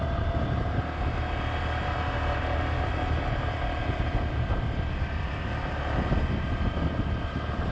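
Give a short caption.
Motorbike riding along at road speed: wind buffets the microphone over the steady note of the engine.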